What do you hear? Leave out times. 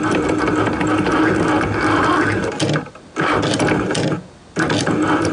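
A Cricut cutting machine's motors whine as they drive a heated Foil Quill across the mat to press foil onto the card.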